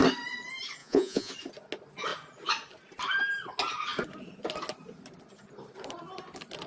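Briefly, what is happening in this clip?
Clicks and knocks of a small motorcycle cylinder head and its valve parts being handled on a bench.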